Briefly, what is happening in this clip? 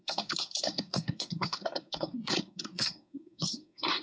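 Typing on a computer keyboard.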